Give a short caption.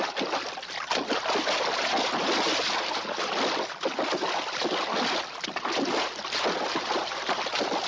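A horse's hooves splashing through shallow water: a dense, continuous run of irregular splashes and sloshing.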